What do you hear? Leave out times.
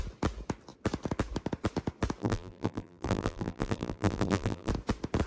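A 100-shot Blue Nishiki compound fireworks cake firing.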